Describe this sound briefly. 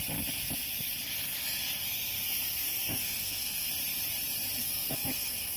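An oxygen–PMMA (acrylic) hybrid rocket motor with a converging-diverging de Laval nozzle is firing continuously with a loud, steady hiss as gaseous oxygen burns the acrylic fuel grain.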